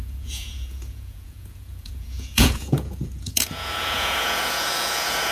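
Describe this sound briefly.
A sharp knock.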